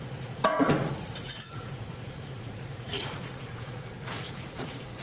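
A flat metal spatula scraping and stirring cauliflower in an iron kadhai, a few separate strokes over a steady low hum. The cauliflower is frying until lightly browned.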